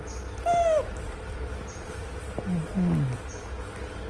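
Baby macaque giving one short, high, arching squeak-coo about a second in. Low falling hums are heard near the start and around three seconds.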